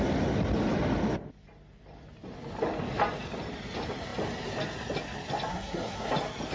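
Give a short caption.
Steam train running.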